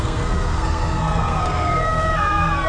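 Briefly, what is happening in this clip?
Several sirens wailing at once, their overlapping tones gliding up and down and mostly sliding downward.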